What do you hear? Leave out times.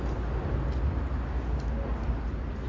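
Steady outdoor background noise with a strong low rumble and a few faint clicks.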